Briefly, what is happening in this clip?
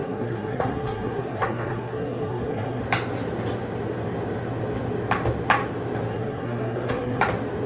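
A cockatoo's beak clicking and tapping as it works at food.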